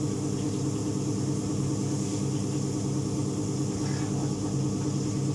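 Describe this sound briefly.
Metal spoon clinking and scraping against a frying pan as food is stirred on a gas stove.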